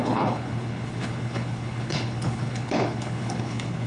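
Metal tool handling on a steel swivel caster as a socket ratchet is fitted to the wheel's axle nut: a few scattered clicks and taps, the sharpest about three seconds in, followed by a few faint ticks.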